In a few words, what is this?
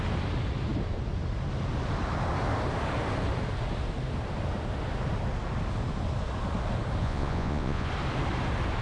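ocean waves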